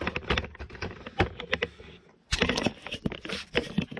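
Footsteps and camera handling noise: a run of irregular knocks, clicks and shuffles while walking across a workshop, with a brief pause about two and a half seconds in.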